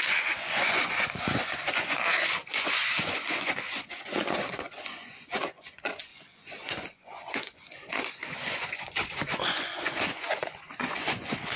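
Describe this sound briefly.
A cardboard shipping box being opened by hand and its crumpled paper packing rustled and pulled out.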